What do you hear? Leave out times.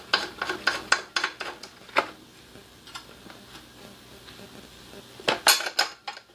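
Repeated light metallic clicking and clattering of hand tools and metal parts as a small portable generator is put back together, including a wrench working on the spark plug.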